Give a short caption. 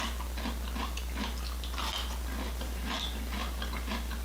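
A man chewing asparagus close to the microphone.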